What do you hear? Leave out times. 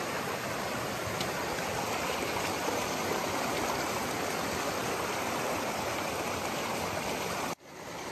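Shallow mountain stream rushing and splashing over rocks in a steady wash of water.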